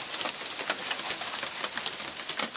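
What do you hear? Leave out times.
Hail and rain falling steadily on a wooden deck, mulch and lawn, with half-inch to one-inch hailstones in the storm: a dense, even hiss dotted with many small sharp ticks of stones striking.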